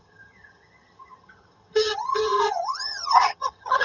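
Makka Pakka's toy trumpet making a funny noise: two short wobbly hoots about halfway in, then a rising and falling whoop. Before it, near silence with faint birdsong.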